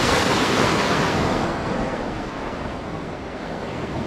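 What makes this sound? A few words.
ocean waves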